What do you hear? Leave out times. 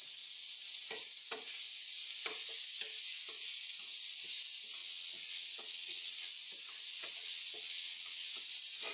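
Diced onion sizzling in hot butter and olive oil in a nonstick frying pan, stirred with a wooden spoon.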